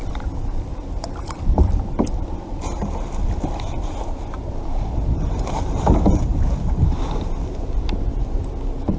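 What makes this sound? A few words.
fishing reel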